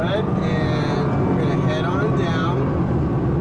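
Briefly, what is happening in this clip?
Nissan sports car's engine and road noise heard inside the cabin at track speed.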